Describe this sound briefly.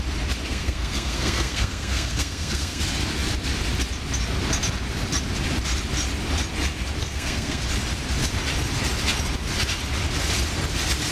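Freight train hopper cars rolling past close by: a loud, steady low rumble with the wheels clicking and clacking on the rails.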